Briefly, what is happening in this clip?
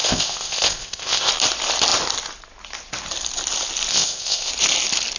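Plastic packaging crinkling and rustling as it is handled: a white plastic mailer bag and the clear plastic wrap on the box inside it, with scattered sharper crackles.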